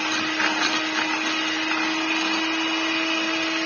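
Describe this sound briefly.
Electric hand mixer running at a steady speed, its beaters whisking a runny batter of eggs, sugar and oil in a glass bowl: a constant motor whine with a steady hum underneath.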